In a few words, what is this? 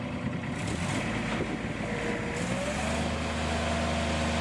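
skid steer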